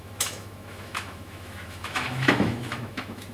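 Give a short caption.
A steady low hum under a man's sobbing breaths.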